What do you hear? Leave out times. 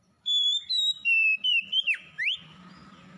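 Oriental magpie-robin singing.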